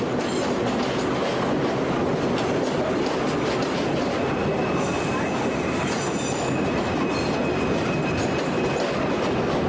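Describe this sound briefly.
Vintage New York City subway train rolling into an elevated station.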